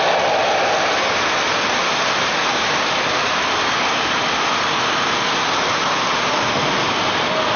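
Model train of loaded coal hoppers behind a Weaver Chessie U25B locomotive rolling past close by: a steady, dense rattle of small metal wheels on model track.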